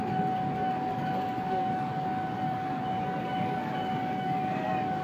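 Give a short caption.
KA Pangrango passenger train rolling across a level crossing over a steady wash of congested road traffic. A single steady high tone is held throughout, with a few short rising-and-falling chirps.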